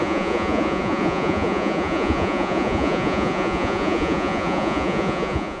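A train moving past a station platform: a loud, steady rushing noise that drops away near the end as the last car clears.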